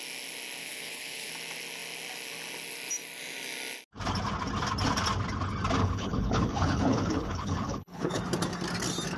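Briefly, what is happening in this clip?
Heavy diesel engine of a crawler excavator running steadily as it digs and loads rock.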